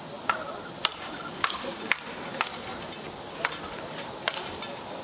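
Speedball rally: solid round paddles striking the ball tethered to a central pole, about eight sharp hits at roughly half-second to one-second intervals, with faint voices underneath.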